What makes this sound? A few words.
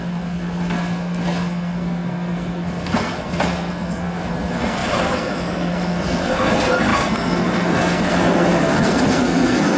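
streetcar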